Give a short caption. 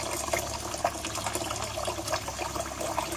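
Steady running, trickling water flowing into a pond.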